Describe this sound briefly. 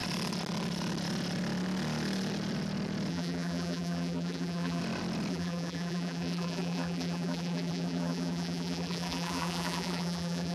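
Engine of a small off-road vehicle running steadily on a trail ride.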